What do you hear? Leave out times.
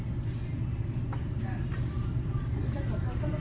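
Restaurant room noise: a steady low hum with indistinct background chatter from other diners and a few faint clicks.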